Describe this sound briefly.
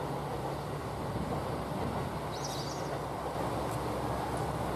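JR 285 series sleeper electric train pulling away at low speed, a steady low hum and rumble of its running gear.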